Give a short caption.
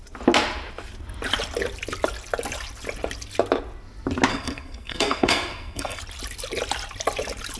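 A brush scrubbing a diesel injection pump housing in a tray of diesel: liquid splashing and dripping, with scattered knocks and clinks of the metal housing.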